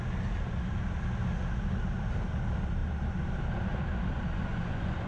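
Triumph Tiger 1200 motorcycle moving at low speed, its inline three-cylinder engine running steadily under a constant low rumble of engine and road noise.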